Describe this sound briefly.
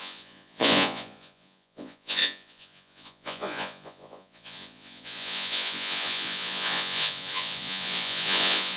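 A few scattered knocks, one of them sharp.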